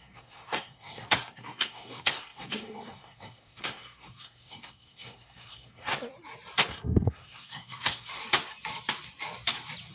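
Coconut coir fibre being pulled through hand combs: irregular sharp swishing and snapping strokes, several a second at times, over a steady high insect drone. A low thump comes about six and a half seconds in.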